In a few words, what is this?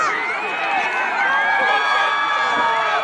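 crowd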